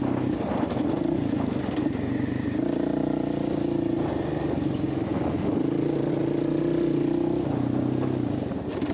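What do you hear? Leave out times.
Quad bike (ATV) engine running under throttle while riding.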